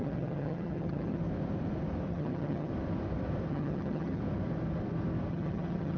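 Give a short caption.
Steady cabin noise inside an Airbus A380-800 powered by Rolls-Royce Trent 900 engines: a rush of engine and airflow noise with a steady low hum and a few fainter steady higher tones.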